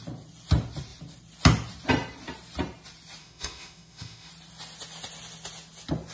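A ball of raw ground sausage meat slapped repeatedly against a plate and between gloved hands to compact it: about seven slaps, roughly one a second, growing softer after the first few.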